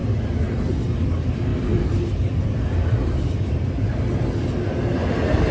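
Freight train cars rolling past close by at speed: a steady, loud low rumble of steel wheels on rail, with faint brief squealing tones about two and five seconds in.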